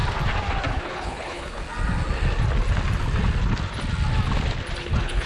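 A mountain bike being ridden fast over rough ground: loud, constantly shifting wind rush on the microphone mixed with the rattle and rumble of the bike and its tyres.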